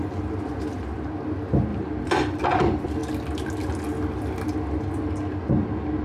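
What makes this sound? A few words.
water pouring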